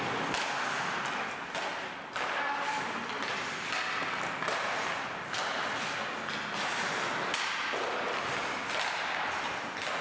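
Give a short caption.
Ice hockey drill: a steady hiss of skate blades scraping the ice.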